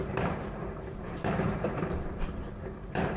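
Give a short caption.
Fireworks going off in the night sky.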